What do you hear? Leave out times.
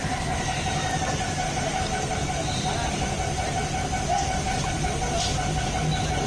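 Harsh, caw-like bird calls.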